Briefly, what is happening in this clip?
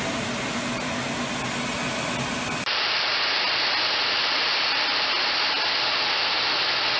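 Steady rushing noise of jet aircraft in flight, engine and airflow, heard from inside a fighter's cockpit.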